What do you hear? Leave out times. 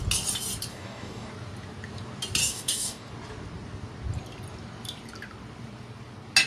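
A steel spoon stirring water in a stainless steel tumbler, clinking and scraping against the rim and sides.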